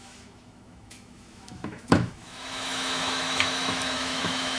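A sharp click about two seconds in, then a steady blowing whir with a low hum that sets in and holds, like a hot-air heat gun running.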